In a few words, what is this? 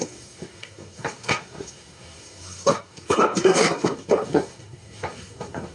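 bricks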